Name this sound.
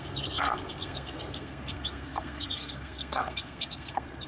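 chicks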